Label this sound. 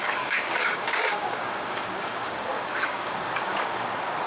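chopsticks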